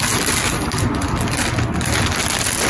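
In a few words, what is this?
plastic bag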